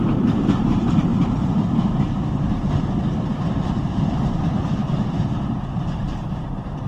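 Deltic Class 55 diesel locomotive and its sleeping car express, slowed by adverse signals, passing and drawing away. The wheels click over rail joints in the first few seconds, and the low engine and train rumble fades steadily as it recedes.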